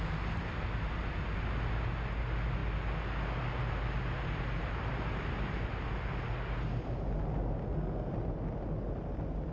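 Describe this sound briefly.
Light amphibian's pusher engine and propeller running steadily.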